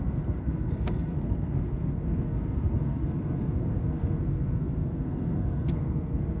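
Cabin noise inside a Boeing 737 MAX on its approach: a steady low rumble of airflow and the CFM LEAP-1B engines under a faint steady hum, with a couple of light clicks.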